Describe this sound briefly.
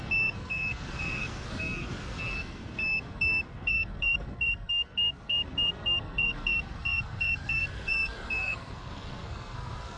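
Paragliding variometer beeping rapidly in short, evenly spaced high beeps, the climb tone that signals the glider is rising in lift.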